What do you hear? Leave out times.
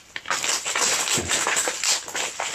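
Bubble wrap and packing tape being pulled apart by hand: irregular crinkling and crackling.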